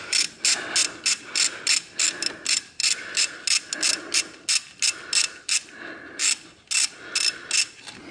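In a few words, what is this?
ratchet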